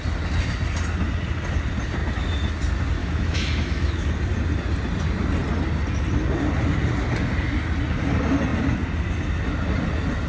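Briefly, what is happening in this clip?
Amtrak Coast Starlight passenger train passing close by.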